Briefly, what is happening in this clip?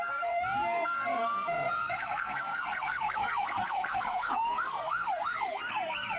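Several fire engine sirens sounding at once from a convoy on an emergency run: a slow wail rising and falling, a fast yelp and a two-tone hi-lo all overlap.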